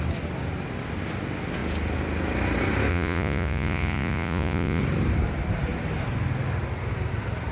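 Street traffic with a motor vehicle passing by, its engine noise swelling to its loudest about three seconds in and then fading.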